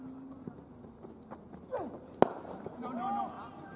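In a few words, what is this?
cricket bat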